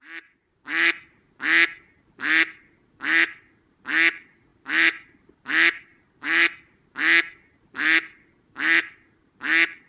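A short nasal honk repeated at an even beat, about fifteen times, a little under one a second; the first honk is quieter.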